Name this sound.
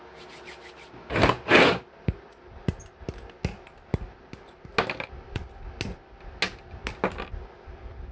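hobby tools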